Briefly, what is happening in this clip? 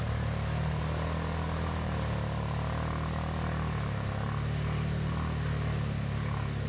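A motor vehicle's engine held at high revs at full throttle, steady with a slight wavering in pitch and no let-up. The onlookers put the lack of drive down to a broken drive joint (CV joint).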